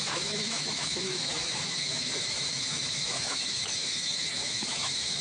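Steady, high-pitched drone of an insect chorus, unbroken throughout, with a few faint clicks scattered through it.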